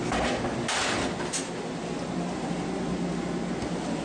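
A sharp knock followed by a longer clatter about a second in and a smaller click, then a steady low hum underneath.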